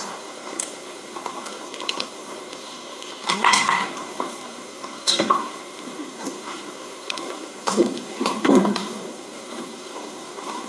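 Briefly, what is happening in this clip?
Small metal parts clinking, scraping and knocking as a sewing-machine motor's mounting bracket and bolt are handled and fitted to the machine: scattered clicks, with a few louder clusters of clatter spread through.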